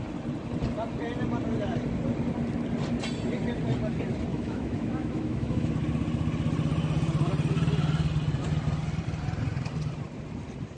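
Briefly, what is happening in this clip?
Passenger train's LHB coaches rolling slowly past on arrival: a steady low rumble with occasional sharp wheel clacks over rail joints.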